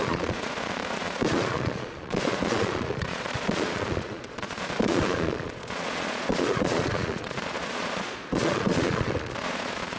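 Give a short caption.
Fireworks display: aerial shells bursting in a dense, continuous barrage of overlapping bangs and crackling, starting suddenly.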